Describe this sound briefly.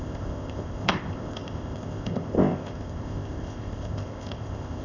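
Screwdriver turning a screw in a wine cabinet's metal upper door hinge.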